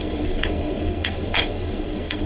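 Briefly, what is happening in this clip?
Small, sharp, irregular clicks of a fine watchmaker's screwdriver working the screws that hold down the automatic works of a Rolex 2135 movement.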